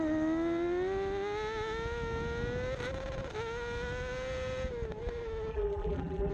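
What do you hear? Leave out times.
Yamaha YZF-R6 inline-four racing engine held high in the revs under race conditions. Its high-pitched note drops several times as the rider slows and rises again as he accelerates, with brief stumbles at gear changes, over a rush of wind.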